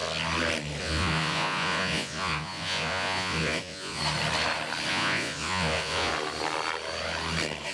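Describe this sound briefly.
Align T-Rex 600 EFL Pro electric RC helicopter in flight: the main rotor blades swishing over the whine of the electric motor and gears, swelling and fading again and again as it swoops close and away.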